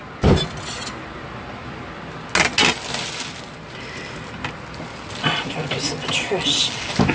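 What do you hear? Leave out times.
A smashed metal picture frame and its glass being handled and taken apart on a tabletop: scattered sharp clinks and taps, about half a dozen.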